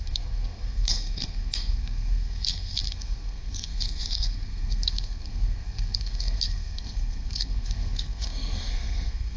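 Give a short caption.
Hands handling small plastic surprise-egg toys and capsule parts: faint rustling and light ticking.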